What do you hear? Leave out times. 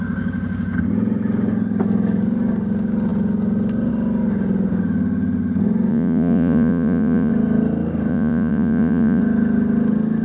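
Can-Am Outlander ATV engine running while riding on a dirt trail.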